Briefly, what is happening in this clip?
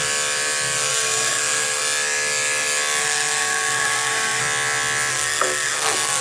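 Andis five-speed electric dog grooming clipper running steadily as it shaves down a dog's leg, a constant motor buzz.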